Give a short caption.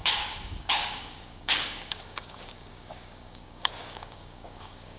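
Footsteps crunching on gritty, debris-strewn concrete.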